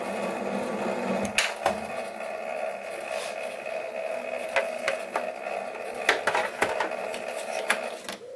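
Sieg SC3 mini lathe running slowly at 90 rpm while a parting tool cuts through a cast-iron blank: a steady motor whine with scattered sharp clicks from the cut. The low speed is set to stop the heavy vibration met when parting off. The machine sound falls away about a second before the end.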